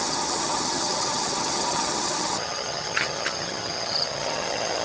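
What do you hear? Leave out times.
Steady hissing of a shallow pan of budae jjigae heating on a portable gas burner, its tone changing abruptly a few times.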